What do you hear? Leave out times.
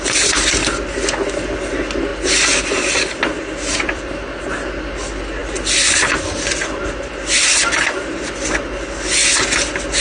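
Paper pages of a planner being flipped and handled: irregular rustles and flaps, some sharper than others, over a faint steady hum.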